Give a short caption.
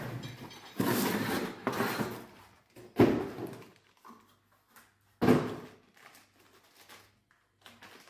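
Unboxing a stainless steel deep wok: rustling and tearing of cardboard and plastic wrapping, with several knocks and clinks of the steel pot and its lid being handled.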